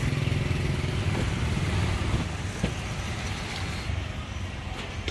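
Street traffic: a motor vehicle's engine running close by, a steady low rumble, with a couple of light clicks.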